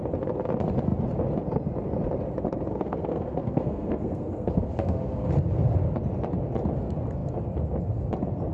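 Aerial fireworks display going off in quick succession: many sharp bangs and crackles over a continuous low din.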